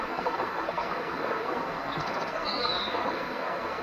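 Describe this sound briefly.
Small mountain stream flowing steadily.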